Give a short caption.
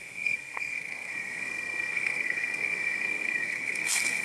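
Cricket-like insect chirping.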